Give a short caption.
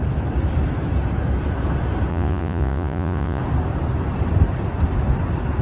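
Steady low outdoor rumble of a city heard from a height.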